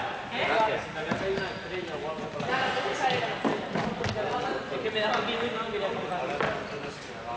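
Chatter of a group of young people talking over one another in a sports hall, with a few sharp knocks scattered through.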